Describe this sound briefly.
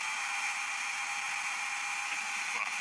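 Static hiss from a portable multiband radio's speaker as its tuning wheel is turned slowly across the FM band between stations.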